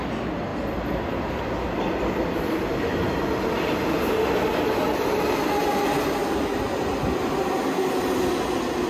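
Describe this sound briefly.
New York City subway train braking into a station.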